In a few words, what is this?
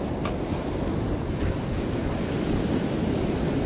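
surf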